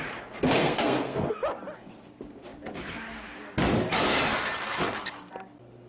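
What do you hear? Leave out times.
A person sliding across a kitchen floor and crashing.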